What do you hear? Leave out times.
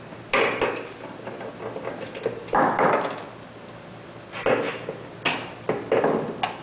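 Metal clinks and knocks of a wrench, small bolts and an aluminium engine cover being handled and set down on a hard table while a motorcycle engine is taken apart.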